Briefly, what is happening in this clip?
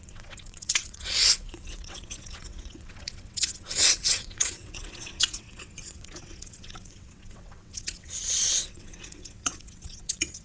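Close-miked eating: a person chewing and biting a fried chicken wing and saucy instant noodles, with many small wet mouth clicks and several louder slurps of noodles scattered through.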